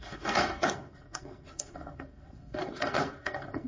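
Light clicks and scrapes of a thin 3D-printed plastic fuselage former being handled and pressed into place inside a printed fuselage section by gloved fingers, with a sharper click about half a second in and a few more around three seconds.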